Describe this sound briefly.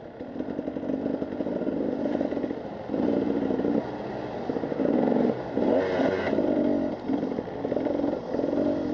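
Husqvarna TE 300 two-stroke enduro motorcycle engine being ridden on and off the throttle, its note rising and falling with each rev.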